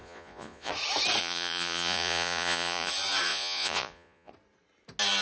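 Angle grinder cutting metal on a riding mower's deck linkage, sending off sparks. It runs for about three seconds with its pitch dipping as it bites, stops, then starts again about a second later and runs steadily.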